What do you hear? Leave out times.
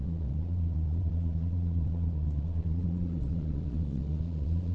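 Car engine and tyres heard from inside the cabin as a steady low rumble, the car driving through standing floodwater.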